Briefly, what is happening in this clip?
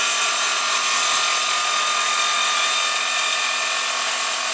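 An Evolution Rage 3 mitre saw's blade cutting slowly through aluminium chequer plate in one long, steady cut.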